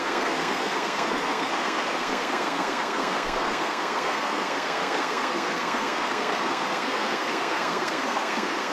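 Steady rushing of a flowing trout stream.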